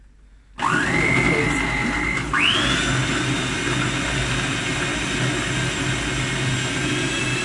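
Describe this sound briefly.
Small electric food processor chopping onions.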